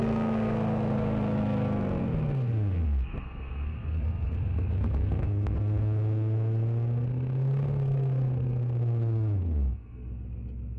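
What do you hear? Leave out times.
Porsche 928 S4's V8 exhaust, heard right at the tailpipe while driving.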